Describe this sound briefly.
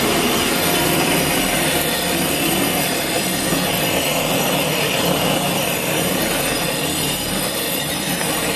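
Gas torch flame burning with a steady hissing rush while a splicer heats an underground power cable.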